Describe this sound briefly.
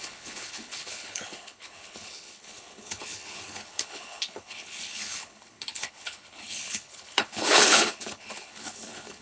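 Hands handling thin pine frame strips on a workbench: scattered rubbing and scraping of wood on the bench top, with a few sharp knocks and clicks.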